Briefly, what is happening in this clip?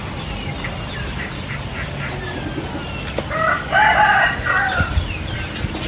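Fowl calling outdoors.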